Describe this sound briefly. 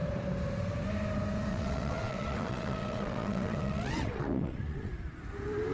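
Five-inch FPV quadcopter's brushless motors and propellers whining, the pitch wavering with the throttle.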